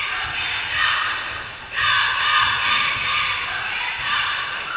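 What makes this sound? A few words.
crowd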